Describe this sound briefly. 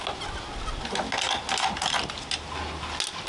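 Hammer blows on a hot steel machete blank lying on a steel post anvil.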